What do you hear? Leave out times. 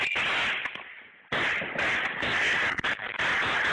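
Heavy gunfire at close quarters: many very loud shots in rapid, overlapping runs.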